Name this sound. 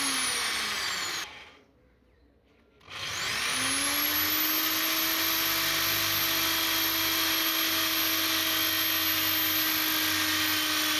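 electric drill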